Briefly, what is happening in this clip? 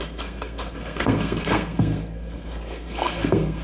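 Cardboard boxes being handled and set down on a wooden table: a few scattered knocks and rubbing scrapes.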